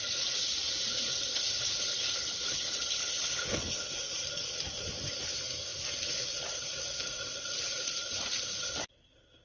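A steady hiss with a faint high tone running through it, cutting off suddenly near the end.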